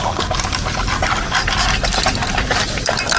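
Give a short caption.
A Shiba Inu eating dry kibble from a stainless steel bowl: a run of irregular crunches and small clicks as it chews and picks up pieces.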